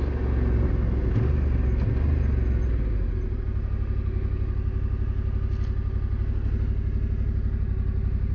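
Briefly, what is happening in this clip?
Motorcycle engine running as the bike is ridden along a dirt track.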